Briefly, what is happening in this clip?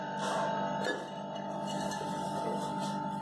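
Electric stainless steel fruit juice extractor running as whole fruit is pushed into its feed chute and ground up, a continuous mechanical grinding.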